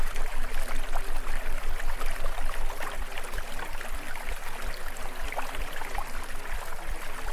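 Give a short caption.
Subliminal audio track.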